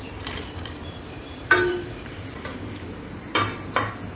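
A steel slotted spoon clinks against a steel kadhai four times while bread rolls are lifted out of hot oil. The loudest clink, about halfway through, rings briefly like struck metal. A faint steady sizzle of oil runs underneath.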